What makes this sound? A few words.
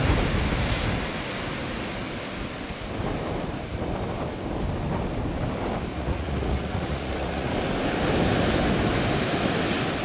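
ocean surf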